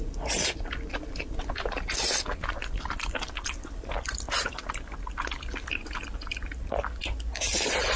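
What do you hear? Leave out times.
Close-miked chewing and biting of braised pork belly and rice.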